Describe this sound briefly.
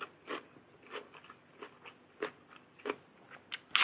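A person eating close to the microphone: crisp crunching bites and wet chewing, with irregular clicks and smacks.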